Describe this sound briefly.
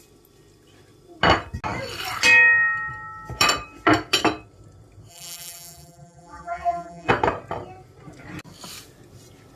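Bowls, plates and spoons knocking and clinking against a non-stick frying pan as seeds, nuts and dried fruit are tipped onto the oats. It comes as a scattered series of sharp knocks, two of which ring on briefly like struck crockery.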